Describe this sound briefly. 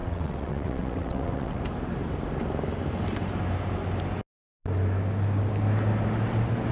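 Road traffic: a steady noise of passing vehicles with a low engine hum.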